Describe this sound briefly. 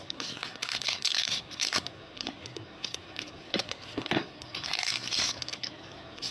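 Shiny foil trading-card packs crinkling and being torn open, with cards handled in between: irregular crackles and rustling bursts.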